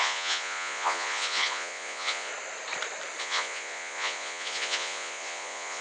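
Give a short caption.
Footsteps crunching on dry fallen leaves and gravel along a creek bank, irregular.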